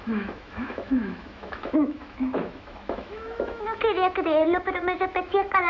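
A person's voice: short gliding vocal sounds, then from about four seconds in a longer, louder stretch of voicing that the recogniser did not catch as words.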